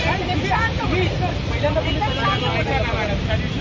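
Several voices talking over one another in a verbal argument in Marathi, over a steady low rumble of road traffic.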